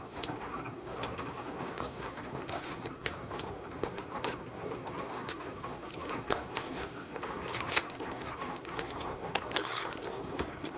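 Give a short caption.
Small clicks and taps of paper stickers being peeled and pressed, over a steady low hum.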